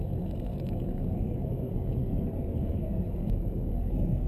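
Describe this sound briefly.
Steady low rumble of a car's tyres and engine at motorway speed, heard from inside the cabin.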